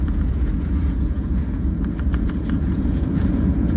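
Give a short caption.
Cabin noise of a Boeing 737-8 MAX landing.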